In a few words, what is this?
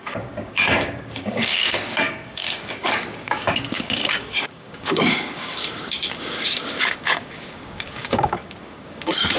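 ratchet wrench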